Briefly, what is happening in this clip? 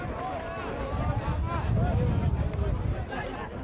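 Several voices shouting and cheering after a goal, overlapping and unworded.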